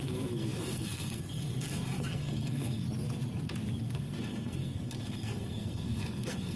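Outdoor ambience with faint bird chirps and scattered sharp clicks and taps as bamboo poles are handled and tied together, over a steady low rumble.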